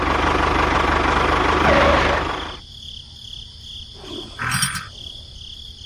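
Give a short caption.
A tractor engine starting and running in stretches, cutting out in between.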